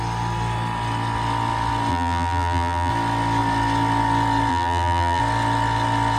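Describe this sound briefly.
1948 Evinrude Sportsman 1.5 hp single-cylinder two-stroke outboard running steadily under way, pushing the boat.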